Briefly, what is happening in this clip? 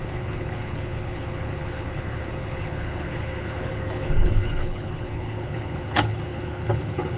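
John Deere tracked tractor's engine running steadily, heard from inside the cab.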